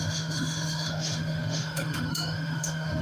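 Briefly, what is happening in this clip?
A metal spoon clinking lightly against a glass a handful of times at irregular moments while flour is stirred into water, over a steady low hum.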